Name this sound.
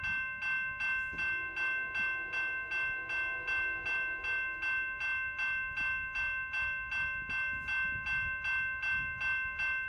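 crossing bell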